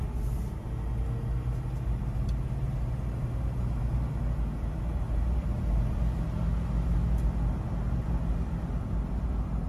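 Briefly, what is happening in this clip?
Jeep Wrangler LJ Unlimited driving on a snow-covered gravel road, heard from inside the cabin: the 4.0-litre straight-six and the tyres make a steady low rumble.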